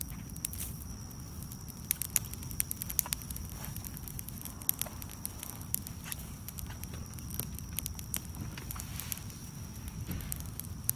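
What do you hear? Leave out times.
Small open fire of leaves and green plant matter burning in a stone fire pit, crackling with irregular sharp snaps and pops.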